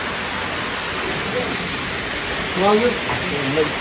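A steady, even hiss with a faint voice speaking briefly about three seconds in.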